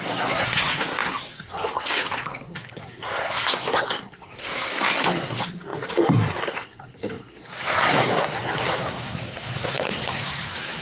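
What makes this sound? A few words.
water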